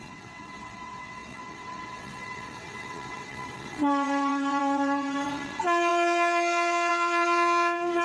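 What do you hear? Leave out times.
WAG-9 electric locomotive sounding its two-tone horn.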